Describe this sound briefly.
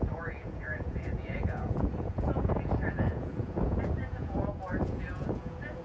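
Indistinct talking over the low rumble of a moving open-top tour vehicle, with wind on the microphone.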